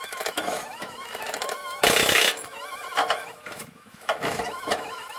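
Hand-pumped hydraulic body jack (porta-power) being worked against a steel body panel to push out a crease. There are rapid clicks, faint wavering squeaks, and two short, loud noisy bursts about two seconds in and near the end.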